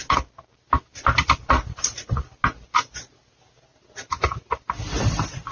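Sharp plastic clicks and taps as hands handle the plastic housing of a steam iron, about a dozen in the first half, followed by a faint soft rustle near the end.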